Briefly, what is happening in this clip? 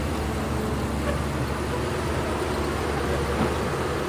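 Shantui crawler bulldozer's diesel engine running under load as it pushes sand.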